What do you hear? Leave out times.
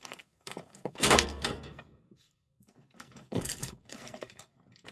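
Irregular knocks, thunks and clinks of hand work at an open furnace cabinet, as a multimeter and its test leads are set up against the sheet-metal panel.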